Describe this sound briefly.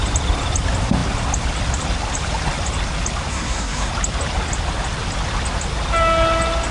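Steady rush of river rapids with autumn insects chirping in quick high ticks throughout.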